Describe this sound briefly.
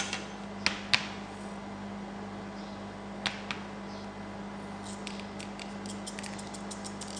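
Steady low hum of the rolled-ice-cream cold plate's refrigeration unit, with a few sharp clicks of metal tongs and plastic containers.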